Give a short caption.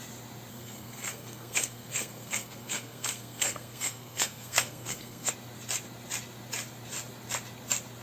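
Wooden pepper mill being twisted to grind pepper.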